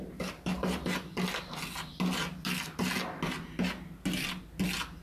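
Metal spoon scraping and clicking against a plate while stirring dry flour and salt together: a quick, irregular run of short scrapes, about four a second.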